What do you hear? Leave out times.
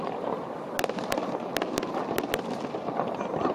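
Aerial firework shells bursting.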